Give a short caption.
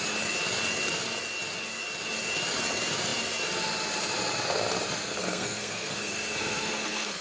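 Electric hand mixer running steadily, its beaters whisking cake batter in a bowl: a constant motor whine that wavers slightly in pitch.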